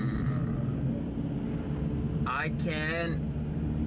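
Car engine idling, a steady low hum heard from inside the cabin. A man's voice makes two brief wordless sounds, one right at the start and one a little before the end.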